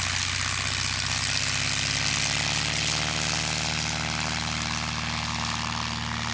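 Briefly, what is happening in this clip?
Single-engine propeller tow plane running at takeoff power as the aerotow launch begins: a loud, steady engine-and-propeller drone.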